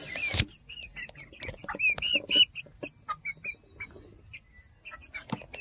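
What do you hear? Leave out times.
A flock of young Red Star hens peeping and clucking softly: many short, high calls all through.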